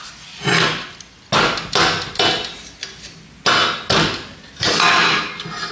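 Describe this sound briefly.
Irregular sharp metal clanks with a short ring, about ten in all, from a Bobcat skid steer's variable speed drive pulley as its sliding sheave is worked up and down on the hub to show its travel.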